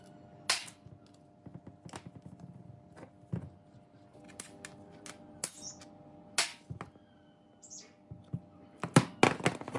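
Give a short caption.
Scattered metal clinks, taps and knocks of hand tools working on the housing of a rusty pneumatic impact wrench against a steel checker-plate bench.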